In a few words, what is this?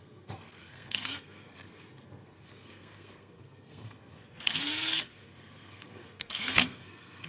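power screwdriver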